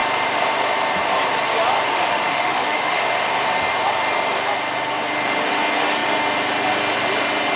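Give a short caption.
A steady mechanical hum with a few constant tones, unchanging throughout, with faint indistinct voices.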